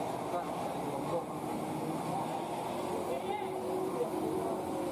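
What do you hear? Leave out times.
Heavy diesel dump trucks running through a tight hairpin bend, their engines a steady dense rumble, with short horn toots now and then and people's voices over the traffic.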